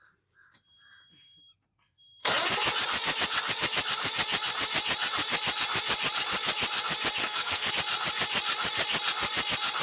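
Starter cranking a Kirloskar 4R-1040 four-cylinder diesel with its exhaust manifold removed, beginning about two seconds in. It makes a loud, fast, even chuffing of about eight pulses a second with a hiss, as air and water spray blow out of the open exhaust ports: the pistons are driving water out of the flooded cylinders.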